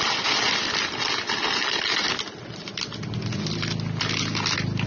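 Plastic courier mailer pouches crinkling and rustling as they are handled and opened by hand, with sharp crackles. A low steady hum comes in a little past the middle.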